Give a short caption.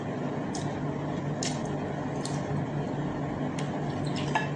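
Eating sounds: scattered short wet clicks of chewing and lip smacks from someone eating by hand.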